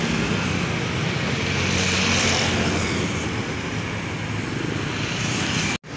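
Road traffic: the engines of a truck and motor scooters running past on a city street, with a swell of engine and tyre noise about two seconds in. The sound drops out abruptly for a moment near the end.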